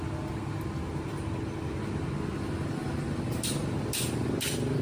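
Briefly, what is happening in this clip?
A steady low machine hum with a constant tone.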